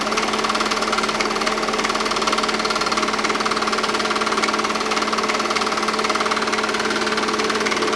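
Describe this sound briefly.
8mm film projector running: a steady, rapid mechanical clatter from the film advance over a constant motor hum.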